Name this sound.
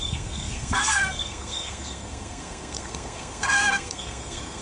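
bird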